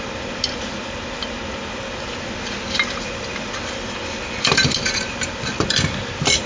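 Light metallic clicks and clinks of a carburetor air horn being set and seated onto the carburetor body by hand: a few scattered ticks, then a quick cluster of louder knocks near the end.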